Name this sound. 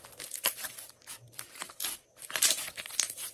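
slime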